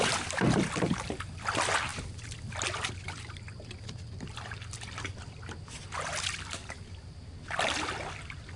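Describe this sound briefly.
Boots splashing through a shallow creek as a person wades, towing a kayak, with water sloshing around the hull. The splashes come in irregular steps.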